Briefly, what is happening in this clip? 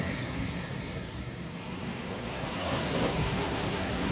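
Heavy post-storm surf breaking and washing up a sandy, stony beach, swelling and ebbing wave after wave, with wind on the microphone.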